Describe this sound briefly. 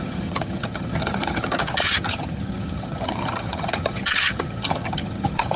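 Small metal screws clinking and rattling in a plastic parts tray as they are picked at with a screwdriver bit.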